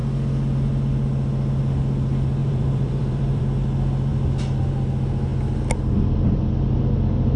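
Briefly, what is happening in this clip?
Onboard sound of a JR Hokkaido H100 diesel-electric railcar.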